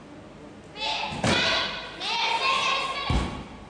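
A gymnast falling off the balance beam: a sharp knock about one and a half seconds in, then a heavy low thud near the end as she lands on the floor mat. Voices call out in the hall in between.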